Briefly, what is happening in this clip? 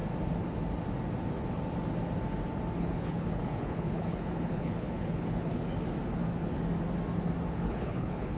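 Steady low rumble and hum of a shopping mall's background, with a faint steady tone running through it.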